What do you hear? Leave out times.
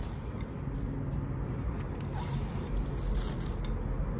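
Chopped raw cabbage tipped from a glass bowl into a stainless-steel mesh strainer and pushed out by hand: a soft rustling crunch of the leaves, with a few light clicks, over a low steady hum.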